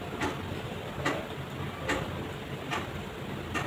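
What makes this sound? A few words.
ticking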